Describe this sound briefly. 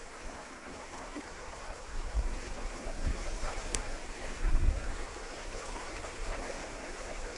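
River current flowing past a stony bank: a steady watery rush. A few low thumps on the microphone break in.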